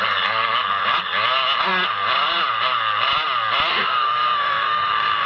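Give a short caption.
Dirt bike engines racing, revving up and down continuously, with several engines overlapping.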